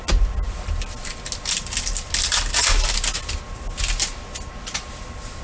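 Trading cards and a hard plastic card holder handled on a table: irregular clicks, snaps and paper-like rustles, with soft thuds on the desk, busiest around the middle.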